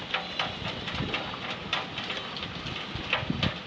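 Irregular small clicks and taps from hands handling gear on a boat, over a steady low rumble of wind on the microphone, with a few louder taps near the end.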